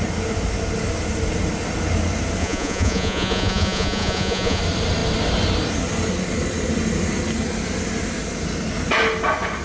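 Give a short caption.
Hollymatic 180-A mixer grinder running in mix mode: its electric motor drives the mixing paddles in the stainless steel hopper with a steady hum, the grinding head not yet engaged by the clutch.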